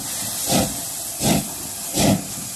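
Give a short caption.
Southern Railway S15 class 4-6-0 steam locomotive No. 506 pulling away with its train, over a steady hiss of steam.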